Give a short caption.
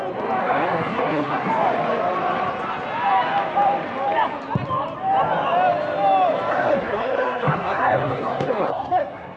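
Match sound at a football ground: overlapping, indistinct shouts and calls from players and spectators, with a few sharp thuds of the ball being kicked.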